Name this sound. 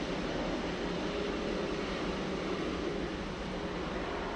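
jet engine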